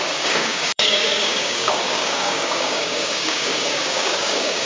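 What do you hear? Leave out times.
Steady hiss of water running and spraying onto squid at processing tables, with scattered light knocks and clatter.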